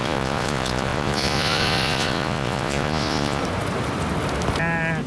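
Sheep in a grazing flock bleating: one long quavering bleat about one and a half seconds in, a fainter short one a second later, and another near the end, over a steady background hiss.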